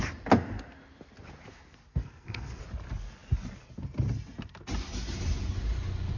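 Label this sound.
car engine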